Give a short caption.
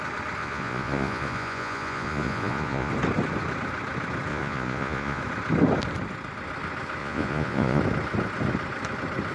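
A vehicle engine running steadily.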